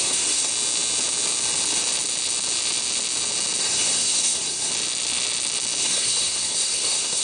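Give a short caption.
TIG welding arc on an aluminium Harley-Davidson panhead cylinder head, running without a break as a steady hissing buzz. The welder is AC, the usual current for TIG on aluminium.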